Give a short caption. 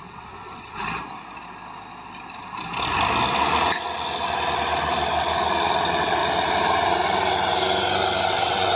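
Diesel tractor engines working hard under heavy load: a Massey Ferguson 385 pulling a Belarus tractor and its fully loaded sugarcane trolley.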